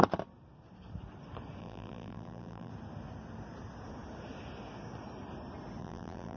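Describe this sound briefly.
Sharp clicks of handling an electric scooter over a steady outdoor background hiss.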